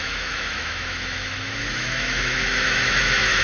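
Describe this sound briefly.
Arctic Cat XF 1100 Turbo snowmobile's turbocharged three-cylinder four-stroke engine running along a trail.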